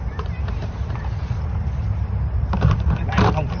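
Steady low outdoor rumble with a few faint clicks, and a man's voice briefly in the last second.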